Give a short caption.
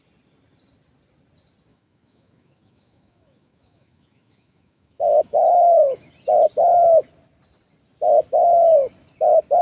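Spotted dove cooing.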